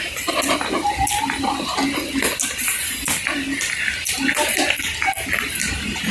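Java macaque grooming a person's hair close to the microphone: faint, scattered small clicks and smacks from its mouth and fingers as it picks through and nibbles at the hair.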